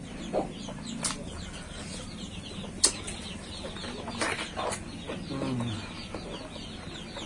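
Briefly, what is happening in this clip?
Close-up eating sounds: a person chewing spicy pork belly and rice eaten by hand, with wet mouth smacks and scattered sharp clicks.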